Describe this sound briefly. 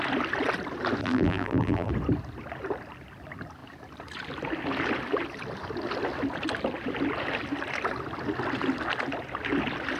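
Kayak paddle strokes on calm river water: the blades dipping and splashing, with water running off them.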